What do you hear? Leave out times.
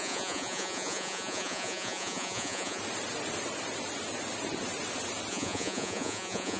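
Steady wash of a cruise ship's wake churning behind the stern, with wind on the microphone.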